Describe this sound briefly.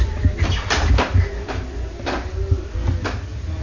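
Handling noise from a handheld camera.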